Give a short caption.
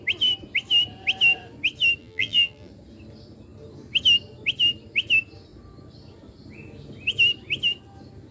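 A man whistling through pursed lips to call birds.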